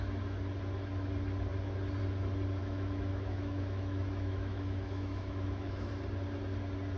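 Electric fan running with a steady hum and a whoosh of moving air, with a short knock right at the start.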